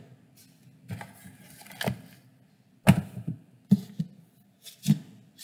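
Books being handled close to the microphone: a string of sharp knocks and scrapes as they are moved, the loudest knock about three seconds in.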